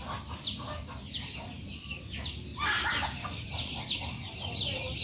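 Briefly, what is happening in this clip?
Birds chirping: many short, high, downward-sliding notes in quick succession.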